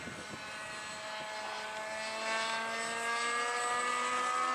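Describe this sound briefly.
Radio-controlled model airplane's engine opening up for takeoff.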